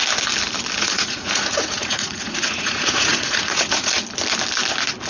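Plastic shipping bag crinkling and crackling as it is handled and pulled open by hand, with sharp louder snaps about a second in and again about four seconds in.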